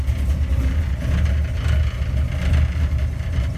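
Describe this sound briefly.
Dodge Dakota race truck's engine idling steadily, a loud, low exhaust note that stays even throughout with no revs.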